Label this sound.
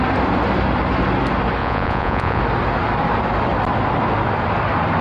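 ambient noise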